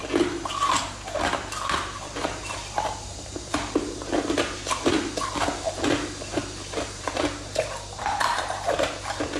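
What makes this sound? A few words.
ice chewing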